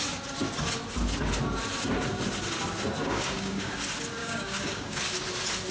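Plastic wrapping rustling and crinkling as goods are handled and packed, with scattered knocks and a low thud about a second in.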